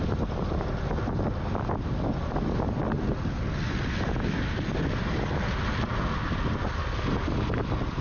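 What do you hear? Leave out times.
Steady, loud wind rush on the microphone of a racing track cyclist's action camera at speed.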